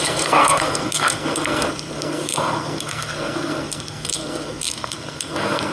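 Scattered light clicks, taps and rustles of wires, solder and a soldering iron being handled at a small DC motor's terminals while soldering the leads on.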